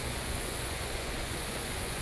Stream of sound, Bird calls
Sony PCD D50
New Taipei City, Taiwan, 16 July 2012, ~08:00